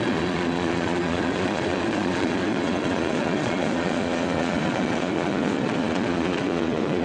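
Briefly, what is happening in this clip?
Freight train cars (boxcars, gondolas and covered hoppers) rolling past close by at a steady speed. Their steel wheels make a loud, even rumble and clatter on the rails.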